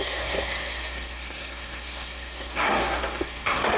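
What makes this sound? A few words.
air motor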